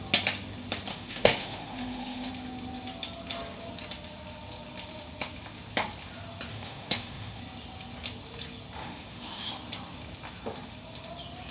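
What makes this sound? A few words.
knife on plate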